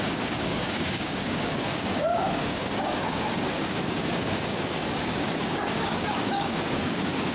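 Waterfall pouring into a plunge pool: a steady, loud rush of water, with brief voices heard faintly twice.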